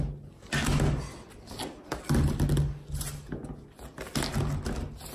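A stack of paper plates being handled and set down on a wooden table: two sharp taps near the start and about half a second in, then more knocks and rubbing.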